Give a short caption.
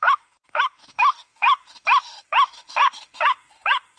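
White-breasted waterhen calling.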